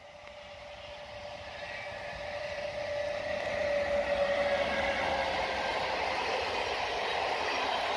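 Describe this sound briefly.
ONCF E 1401 electric locomotive hauling passenger coaches, approaching and passing close by. The sound grows steadily louder.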